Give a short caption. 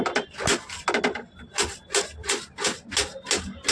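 A kitchen knife slicing a peeled raw potato on a cutting board.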